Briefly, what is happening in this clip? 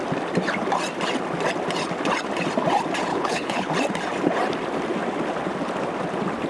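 Shallow stream running steadily over rocks, with water splashing as a whole raw chicken is swished and rinsed in the current.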